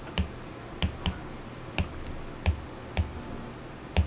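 Stylus tip tapping and clicking on a tablet screen during handwriting: about eight light, irregularly spaced clicks, each with a dull knock.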